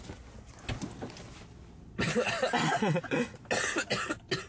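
A person coughing repeatedly, a burst of coughs starting about two seconds in.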